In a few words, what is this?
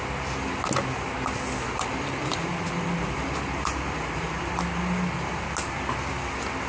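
slime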